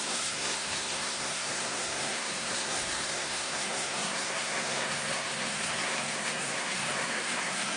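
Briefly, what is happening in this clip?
1963 Frigidaire Custom Imperial washer in its spin, the basket whirling and throwing out the wash water while the motor and belt-drive Multi-Matic transmission run steadily.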